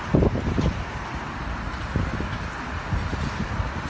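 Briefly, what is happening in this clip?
Rumble and hiss of wind on a phone microphone.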